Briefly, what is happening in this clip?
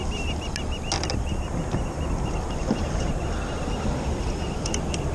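Open-water ambience from a fishing kayak: a steady low wind-and-water rumble.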